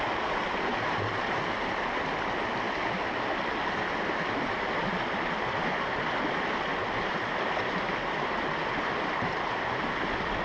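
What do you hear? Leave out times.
Shallow river water rushing steadily over rocks in a riffle.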